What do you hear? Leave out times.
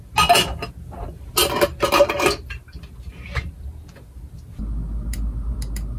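Lemon halves being twisted and squeezed by hand on a plastic citrus juicer: squishing and juice dripping, broken by several sharp plastic knocks and clatters.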